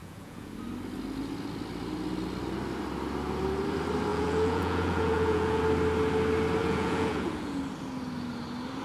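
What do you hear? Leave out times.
Diesel engine of a Mack MR garbage truck revving up and holding.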